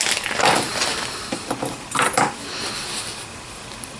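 Light clicks and taps of small metal fly-tying tools being handled as a whip-finish tool is picked up: a quick cluster in the first half-second and two sharper clicks a little after two seconds.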